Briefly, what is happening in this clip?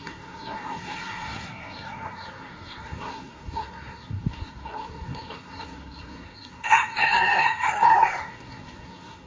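Domestic chickens in a yard.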